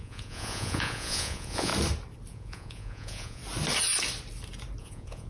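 Handling noise from wires and a BMS board being moved about on a LiFePO4 battery cell pack: faint rubbing and rustling, with a few brief louder scrapes about a half, one and a half and three and a half seconds in.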